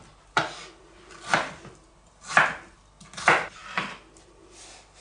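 Chef's knife slicing a small cucumber on a wooden cutting board: about five separate cuts, roughly one a second, each ending in a sharp knock of the blade on the board.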